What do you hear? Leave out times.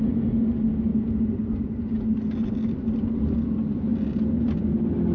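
BMW F80 M3's twin-turbo straight-six running at low revs with a steady drone as the car rolls slowly at about 20–50 km/h, heard from inside the cabin along with tyre and road rumble.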